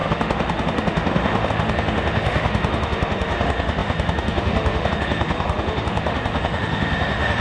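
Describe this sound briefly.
Bell 212 helicopter, its twin Pratt & Whitney PT6T turboshaft engines running at flight speed: a steady high turbine whine over the rapid, even chop of the two-blade main rotor.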